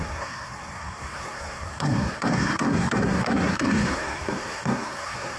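A wooden block knocking on the back of a bolo knife's blade, driving it into a wooden strip to trim it for a small plywood boat: a run of sharp knocks about three a second, starting about one and a half seconds in, with one more a second later.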